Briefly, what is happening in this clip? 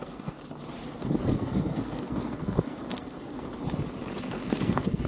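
Specialized Status 160 mountain bike riding over a rough dirt trail: a continuous rumble of the tyres on the ground with many irregular knocks and rattles from the bike. It starts loud right away after a quieter moment.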